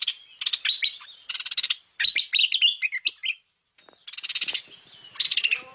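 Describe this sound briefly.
Stripe-throated bulbul (merbah lekir) singing.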